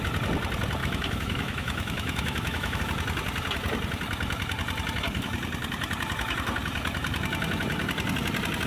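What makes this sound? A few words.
tractor engine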